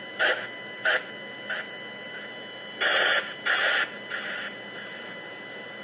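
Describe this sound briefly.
Nueces County live scanner radio feed streaming from a web player.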